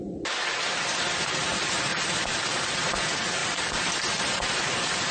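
Rain falling steadily, an even hiss that starts suddenly about half a second in, with scattered louder drops ticking.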